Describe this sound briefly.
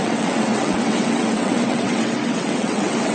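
Kraft-paper dunnage air bag hot-melt making machine running, a loud, steady mechanical noise of its motors and conveyor belts that never changes.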